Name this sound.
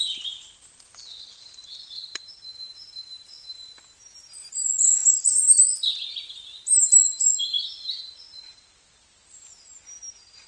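bird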